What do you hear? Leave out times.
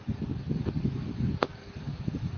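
Punch needle pushing yarn through fabric stretched taut in an embroidery hoop.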